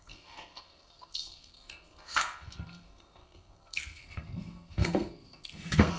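Small clicks and soft knocks of someone eating by hand at a table and then moving away from it, with a few louder soft thuds about five and six seconds in.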